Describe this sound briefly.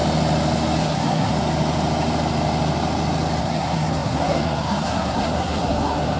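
Straight-piped six-cylinder diesel engine of a Ford TW-25 tractor running steadily under load, pulling a four-furrow Kverneland plough through the ground.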